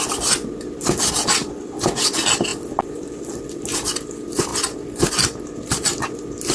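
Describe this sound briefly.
Chinese cleaver chopping on a bamboo cutting board: sharp, irregular knocks of the blade on the board, in quick runs with pauses between, over a steady low hum.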